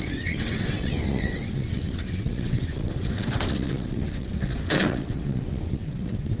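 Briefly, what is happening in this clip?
Kia Sportage engine running at low speed as the SUV rolls backwards down a flatbed trailer's ramps onto gravel.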